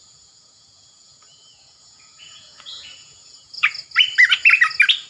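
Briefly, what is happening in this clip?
Olive-winged bulbul singing.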